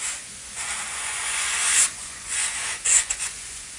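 Compressed charcoal stick scratching across newsprint in separate strokes: a short one at the start, a longer one that grows louder up to about two seconds in, then several short, quick strokes near the end.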